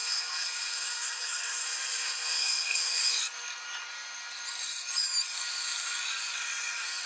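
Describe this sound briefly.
Bandsaw cutting a thick laminated hardwood blank along a traced curve: a steady machine tone under the cutting noise.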